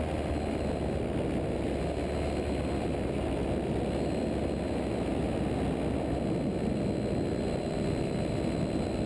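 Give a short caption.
Paramotor engine and propeller running steadily at cruise, heard from the pilot's harness.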